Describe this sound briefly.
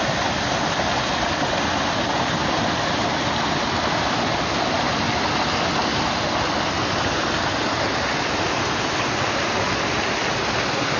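Rushing water of a mountain stream tumbling over rocks, a steady, dense hiss.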